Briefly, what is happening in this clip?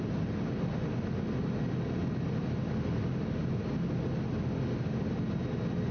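ATR 42-600's Pratt & Whitney PW127 turboprop engines and propellers running steadily while the aircraft taxis, a low drone heard inside the cabin.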